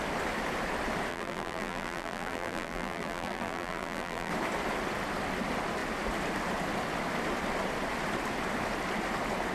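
Carnock Burn's water rushing and churning over rocks below a fallen log, a steady, even rush with no change.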